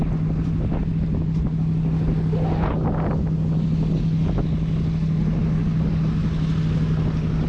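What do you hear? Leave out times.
River boat's engine running with a steady, unchanging drone, with wind and water rushing past.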